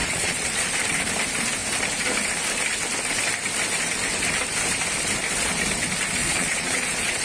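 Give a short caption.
Heavy rain with hail falling onto a road and hail-covered ground, a steady, dense hiss.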